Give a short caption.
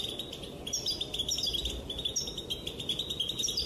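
Female European goldfinch calling: fast, twittering runs of chirps with quick rising notes above them. They come in two long dense bouts, with scattered single chirps between them.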